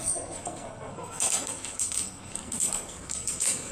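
Thin plastic parts pouch crinkling and crackling in the hands as it is opened, in short irregular bursts that grow busier after about a second and a half.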